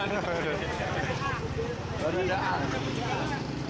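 Voices of several people talking over one another, over the steady low hum of an idling car engine.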